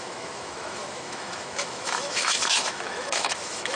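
Manila paper envelope being picked up and handled, after a quiet first two seconds: a few short crinkling, rustling bursts of stiff paper.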